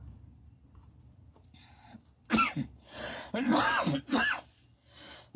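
A person coughing and clearing the throat in a run of short, loud bursts, about five of them, starting about two and a half seconds in.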